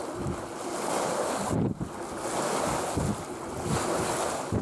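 Wind buffeting the microphone in irregular gusts, the strongest a little under two seconds in and another near the end, over a steady rush of wind and choppy reservoir water lapping at the dam.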